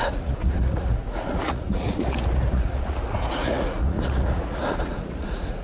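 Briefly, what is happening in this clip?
Footsteps scuffing and knocking irregularly across loose riprap rocks, over a steady low rumble of wind on the microphone.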